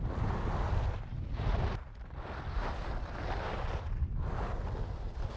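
Skis sliding down a groomed piste, the edges hissing on packed snow in swells that fade and return several times, over a low rumble of wind buffeting the microphone.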